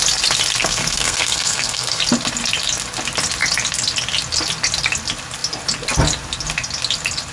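Eggplant halves frying in hot oil in a metal pan: a steady sizzle full of quick crackles and pops from spattering oil, dying down gradually. A single dull knock about six seconds in.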